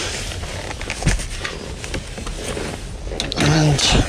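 A child car seat being pulled off a Mazda5's second-row captain's chair: small clicks and rattles of plastic and buckle hardware, with one thump about a second in.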